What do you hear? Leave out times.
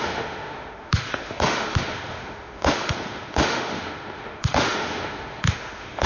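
Fireworks going off in rapid succession.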